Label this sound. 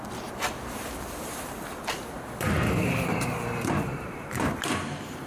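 cabinet door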